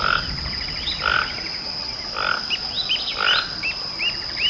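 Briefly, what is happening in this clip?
Recorded calls of wild toucans, one species after another.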